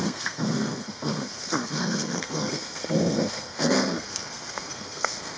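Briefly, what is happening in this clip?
Giant schnauzer puppies play-growling.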